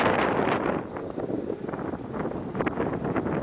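Wind buffeting the microphone of a camera moving along at cycling speed, in uneven gusts that are loudest about the first second.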